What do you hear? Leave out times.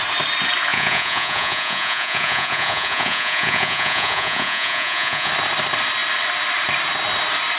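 Handheld electric mixer running at a steady speed, its beaters whirring through eggs, butter and milk.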